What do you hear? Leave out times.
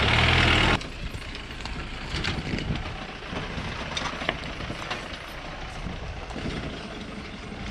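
Modified Mahindra Bolero 4x4's engine running under load as it sets off up an off-road climb.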